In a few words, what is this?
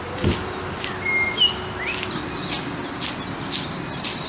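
footsteps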